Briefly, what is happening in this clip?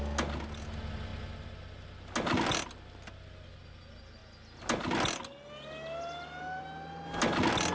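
Motor scooter being kick-started over and over without catching.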